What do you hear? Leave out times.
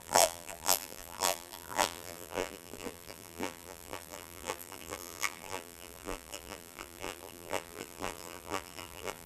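Close-up chewing of crispy fried pork, with sharp, crackly crunches and wet mouth sounds.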